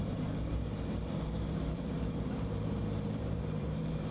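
Boat engine running steadily at low speed, a low even drone that holds the same pitch throughout.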